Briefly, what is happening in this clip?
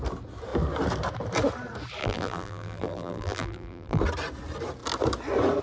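Cardboard board-game box being handled and its lid worked at: scraping and rustling of cardboard with a few sharp knocks.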